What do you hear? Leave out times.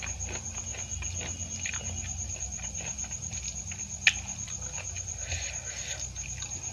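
Fingers squelching through rice, potato curry and crushed papad on a steel plate, with chewing and small mouth clicks scattered throughout over a steady low hum and a high whine.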